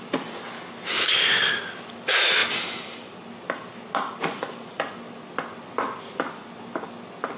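A man's two heavy breaths, one after the other. Then footsteps in slippers come down hard stairs, short sharp taps a little more than two a second.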